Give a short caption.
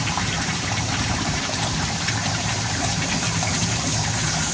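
Water pouring steadily into a cichlid pond, splashing and churning the surface.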